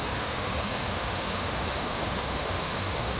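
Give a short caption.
Park fountain jets and a small rock waterfall splashing into a pond: a steady rushing hiss of falling water.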